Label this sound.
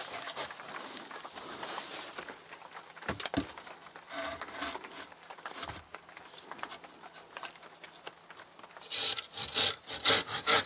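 handsaw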